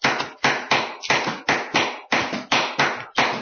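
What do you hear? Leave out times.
Hands drumming and slapping on a tabletop.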